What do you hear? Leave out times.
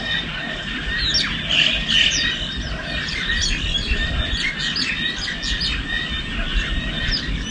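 Several small birds chirping and twittering in many short, overlapping calls.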